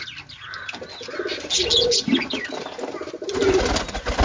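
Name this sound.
pigeon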